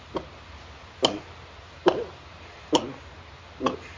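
A person gulping a drink from a plastic bottle: five evenly spaced swallows, a little under a second apart, each a short click followed by a brief gulp.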